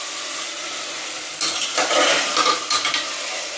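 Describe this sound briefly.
Mutton and onions sizzling in a cooking pan.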